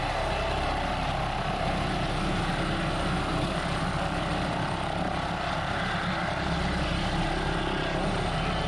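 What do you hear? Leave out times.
Airbus ACH145 five-bladed twin-turbine helicopter hovering low: steady turbine whine and main-rotor noise, with the Fenestron ducted tail rotor.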